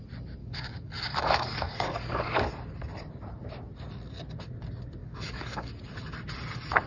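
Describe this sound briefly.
Paperback book's cover and pages being turned by hand.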